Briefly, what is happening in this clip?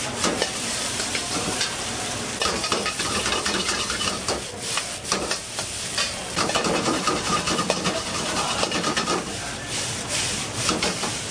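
Egg fried rice sizzling in a hot wok, with a metal wok ladle scraping and clacking against the pan again and again as the rice is stir-fried and tossed.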